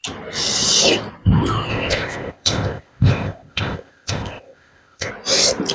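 Close-miked mouth sounds of a person eating rice and fish curry by hand: a string of short wet chewing and lip-smacking clicks, with two longer breathy sounds, one about half a second in and one near the end.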